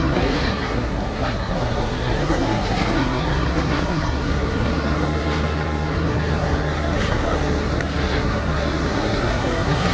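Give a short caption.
Italika DS 150 scooter's single-cylinder four-stroke engine running at a steady speed, a constant low hum.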